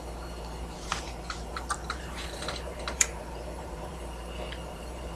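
A few faint, irregular clicks of computer keys between about a half and three seconds in, over a low steady hum.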